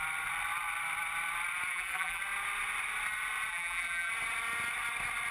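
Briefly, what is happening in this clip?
Rotax Max 125cc two-stroke kart engine at racing speed, its pitch falling several times as it slows for corners and rising again as it accelerates out of them.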